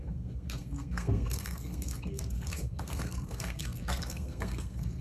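A person biting and chewing food close to the microphone: faint, irregular wet clicks and small crunches.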